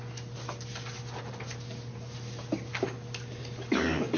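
A single cough about four seconds in, over a steady low hum, with a few faint clicks a little before it.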